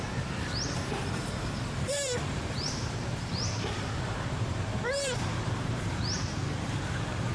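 Two short, rising-then-falling monkey calls about three seconds apart, typical of a long-tailed macaque's coo or cry, over a faint repeated high chirp about once a second.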